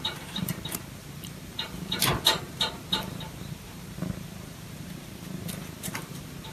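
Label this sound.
cat toy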